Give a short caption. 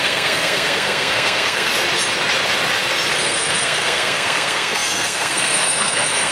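Freight cars of a long manifest train rolling steadily past: a continuous rumble and clatter of steel wheels on rail.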